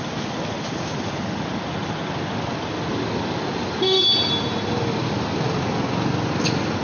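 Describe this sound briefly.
Steady background traffic noise.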